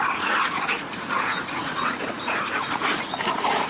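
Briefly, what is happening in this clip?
A boxer and a ginger dog panting during rough play, with short louder bursts of noise now and then.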